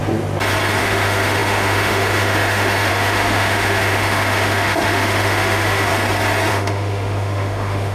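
Gas cartridge blowtorch burning with a steady hiss, cut off abruptly about six and a half seconds in as the valve is closed. A single sharp click about four and a half seconds in.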